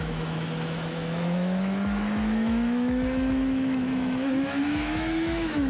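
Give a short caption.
Motorcycle engine accelerating hard, its pitch climbing.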